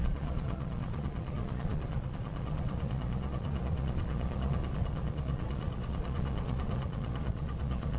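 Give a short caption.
Vintage wooden threshing machine at work with its straw elevator, belt-driven, giving a steady, loud mechanical drone with a fast, even rattle.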